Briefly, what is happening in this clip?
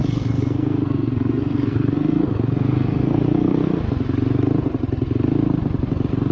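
Mini bike's small single-cylinder engine running under load on a rough trail, its pitch rising and falling with the throttle.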